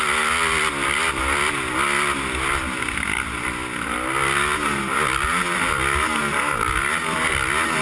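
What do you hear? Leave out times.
Honda TRX300EX quad's single-cylinder four-stroke engine, revving up and falling back over and over under hard throttle on a dirt motocross track, heard from the rider's helmet camera.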